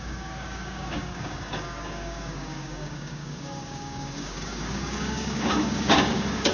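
An engine running steadily at a low pitch, with several sharp metallic clanks near the end.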